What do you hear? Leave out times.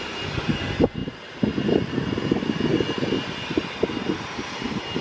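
Boeing 737 airliner's jet engines at taxi power: a steady high tone over a low rumble that rises and falls unevenly.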